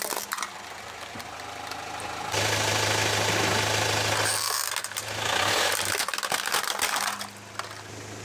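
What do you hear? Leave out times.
A car engine idling while its tyre rolls over toy vehicles.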